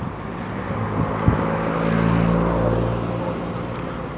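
Mooney M20J light aircraft's four-cylinder piston engine and propeller droning on landing approach, swelling about a second in and easing off toward the end.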